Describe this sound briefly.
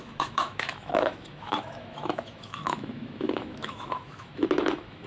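A person biting and chewing food right at a microphone.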